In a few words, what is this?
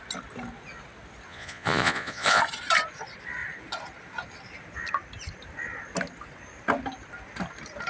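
washing fruit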